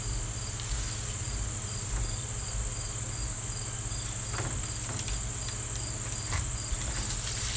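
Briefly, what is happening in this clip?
Scattered knocks and clicks of hard plastic parts being handled and fitted together while a plastic storage chest is assembled.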